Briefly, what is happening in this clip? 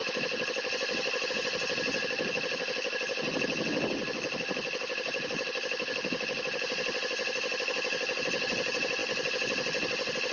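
Old piston air compressor running steadily as it pumps up its tank.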